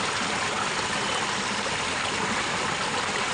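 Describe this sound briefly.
Water from a small ditch trickling and splashing steadily over rocks into a pool, an unbroken rushing hiss.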